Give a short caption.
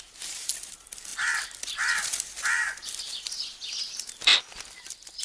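A crow cawing.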